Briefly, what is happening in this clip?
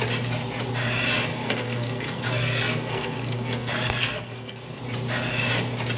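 Atlas metal shaper running a cut: a steady motor hum under a regular clatter as the ram strokes back and forth and the feed ratchet clicks the table over each stroke.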